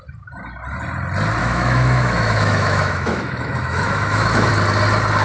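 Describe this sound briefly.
Hino truck's diesel engine pulling the truck and its container load forward slowly.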